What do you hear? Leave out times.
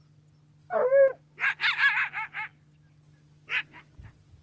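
Coyote barking and yipping in quick, sharp bursts.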